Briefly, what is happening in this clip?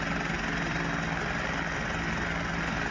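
Four-bladed helicopter running on the ground with a steady high turbine whine.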